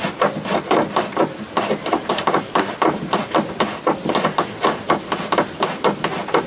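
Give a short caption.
Hand screwdriver driving screws into wooden trim: a long run of small, quick clicks and ticks.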